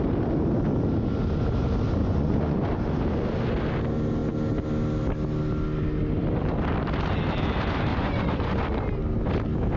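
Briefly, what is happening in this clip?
A boat engine running at low speed with a steady low hum.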